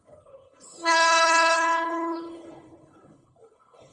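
An Indian Railways train's horn: one long steady blast about a second in, held for over a second and then fading away.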